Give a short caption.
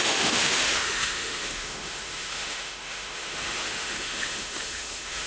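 Sea waves breaking and washing back.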